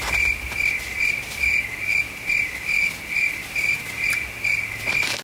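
A cricket chirping in an even rhythm, about two to three chirps a second, cutting off abruptly near the end.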